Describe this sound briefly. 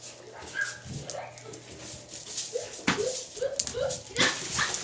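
Whimpering.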